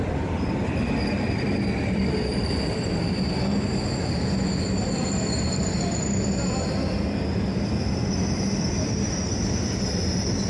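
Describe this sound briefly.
Hitachi Rock (ETR 521) double-deck electric train rolling slowly into the station with a steady low rumble and brake squeal.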